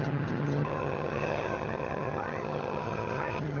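A Metro train's steady whine, several held tones under faint voices, which cuts off abruptly about three and a half seconds in.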